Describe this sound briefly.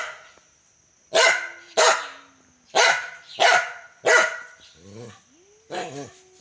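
Dog barking.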